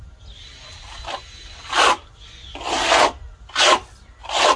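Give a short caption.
Plastering trowel scraping render across cement board in short strokes.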